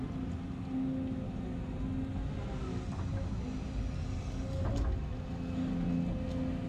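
Volvo EC220 excavator's diesel engine and hydraulics running under load as the bucket digs and swings, heard from inside the cab: a steady hum over a low rumble, with a single knock about five seconds in.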